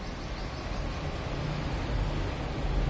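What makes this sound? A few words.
street traffic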